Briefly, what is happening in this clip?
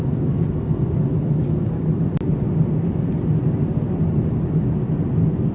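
Steady, unchanging drone of airliner cabin noise at cruise: engine and airflow rumble heard from inside the cabin, low-pitched and even throughout.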